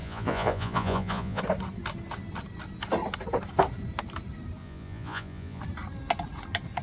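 Small screwdriver clicking and scraping against the terminal screws of switchboard switches as they are tightened, with wires being handled: irregular small clicks and scratches, busiest about halfway through and again near the end. A faint steady high tone sits behind them.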